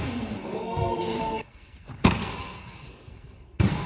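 A volleyball in play being smacked, three sharp hits about a second and a half apart, echoing in a large gym hall. A player lets out a short held call just after the first hit.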